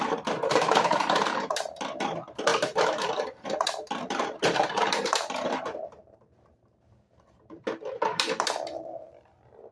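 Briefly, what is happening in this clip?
Plastic balls clattering and rolling down the chutes inside a toy ball-drop castle: a short rattle.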